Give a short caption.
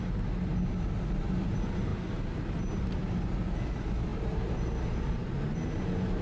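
Audi TT engine and tyre noise heard from inside the cabin while driving slowly.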